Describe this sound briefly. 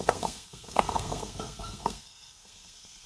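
Rice cakes tipped from a bowl into a frying pan of simmering sauce.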